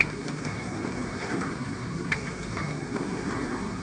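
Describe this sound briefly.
BTB-300A automatic cellophane overwrapping machine running.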